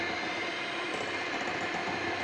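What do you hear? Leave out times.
Electric hand mixer running steadily, its twin beaters whirring through a runny mixture in a glass bowl.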